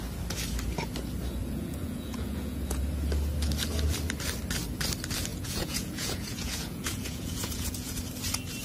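Brush scrubbing a laptop's keyboard connector on the motherboard: faint scratchy rubbing with many small clicks, thicker in the second half, over a low rumble that fades about halfway. The connector is being cleaned because it may be shorting after a liquid spill.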